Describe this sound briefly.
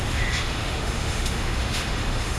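Street ambience.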